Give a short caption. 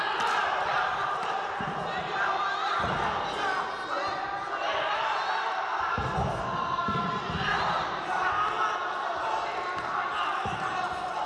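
Nanquan duilian fighters stamping, striking and landing hard on the wushu competition carpet: irregular heavy thuds, some in quick runs, with occasional sharp fighting shouts. All of it sits over the steady noise of a crowd in a large hall.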